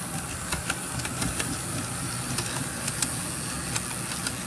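HO scale model train running on the track toward and across a truss bridge: a steady hum of the locomotive, with scattered light clicks from wheels passing over the rail.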